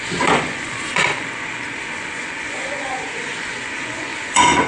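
Frying pan and spatula knocking against a ceramic plate as cooked chicken filling is scraped out onto it. There are three sharp knocks, the loudest near the end with a short ring.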